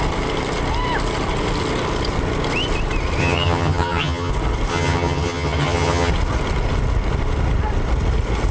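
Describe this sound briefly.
Steady low rumble of a vehicle engine with wind noise, under shouting voices and a few short, high, whistle-like calls.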